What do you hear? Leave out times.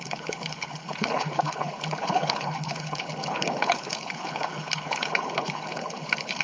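Water rushing and bubbling around an underwater camera as the snorkeler swims, with a constant crackle of small sharp clicks.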